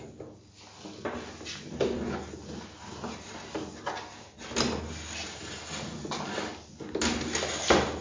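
Power cable being wound onto the cable holder on the plastic body of a Kärcher HD 5/15 C+ pressure washer: a series of irregular knocks and scrapes of the cable against the housing.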